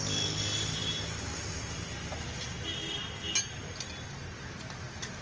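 Busy street ambience of traffic noise with indistinct voices, broken by a few sharp clinks, the loudest about three and a half seconds in.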